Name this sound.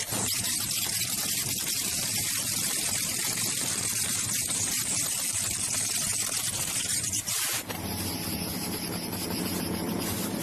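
CNC router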